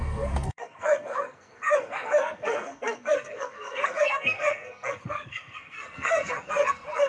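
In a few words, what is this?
puppy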